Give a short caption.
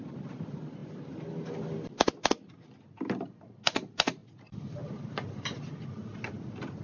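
Sharp wooden clicks and knocks from pine boards being handled and set against a wooden frame on a workbench.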